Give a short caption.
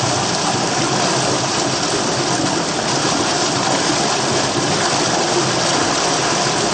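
Steady rush of water churned alongside the hull of a moving steamboat.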